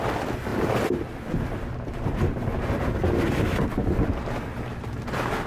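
Cardboard shoeboxes being handled and slid about, scraping and rustling with a few light knocks. The loudest knock comes about a second in.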